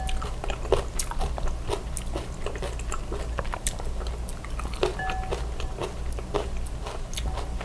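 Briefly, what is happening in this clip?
Close-miked chewing of a mouthful of food: a dense run of small wet clicks and smacks.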